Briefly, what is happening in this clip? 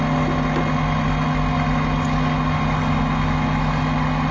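Prima IPS-C500 continuous inkjet printer humming steadily as it works through its shutdown sequence, several constant tones layered over a low drone.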